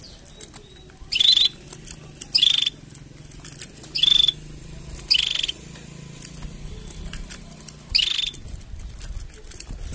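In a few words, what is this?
canary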